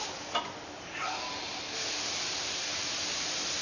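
Bacci Master-Win 5-axis CNC woodworking centre running, giving a loud hissing rush that swells about two seconds in and drops off near the end, with a sharp click about half a second in.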